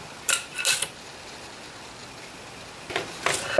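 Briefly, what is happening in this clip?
A pine board and a steel tape measure knocking and clattering on a wooden workbench as they are handled and set down.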